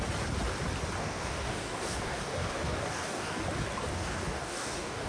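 Water rushing fast through an opened beaver dam in a drainage channel, a steady rush of current. Wind buffets the microphone with an uneven low rumble.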